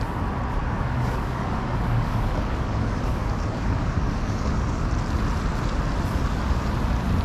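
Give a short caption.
City street traffic: a steady low rumble of vehicle engines and tyres, with no single event standing out.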